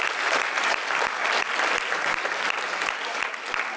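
Audience applauding, with one person's loud, sharp claps close by at about three a second over the dense clapping of the crowd.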